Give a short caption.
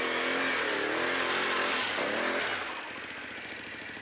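Can-Am ATV engine revving hard under load on a steep climb.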